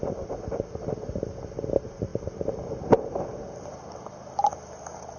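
Muffled sound of a camera held under pond water: irregular soft knocks and clicks from handling and water movement, with one sharper click about three seconds in.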